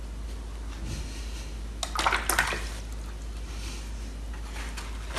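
Watercolour brush swished in a water jar, faint: a short wet rustle about two seconds in and a briefer one near the end, over a low steady hum.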